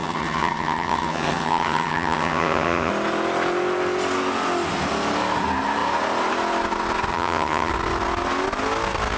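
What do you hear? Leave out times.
Drift car heard from inside the cabin mid-drift.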